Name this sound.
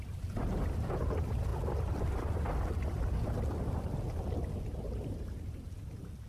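thunderstorm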